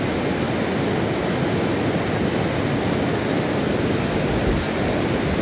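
Tropical forest ambience: a steady rushing noise with insects droning high and constant.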